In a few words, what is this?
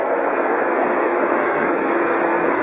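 freight train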